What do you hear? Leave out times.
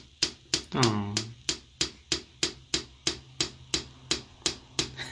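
Sun conure tapping its beak against a mirror.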